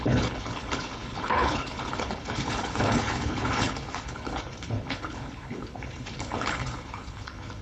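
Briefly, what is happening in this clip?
A spoon stirring and scraping thick tomato sauce with sliced sausages in a pot, with soft wet squelches.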